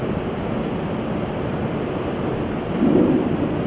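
Steady, even hiss of room noise in a large hall, with a faint voice murmuring briefly near the end.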